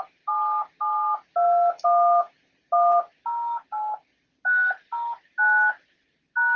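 Touch-tone (DTMF) phone keypad tones dialing a phone number: thirteen short beeps of two notes sounded together, about two a second with a few brief pauses. The last, slightly apart near the end, is the pound key that closes the number.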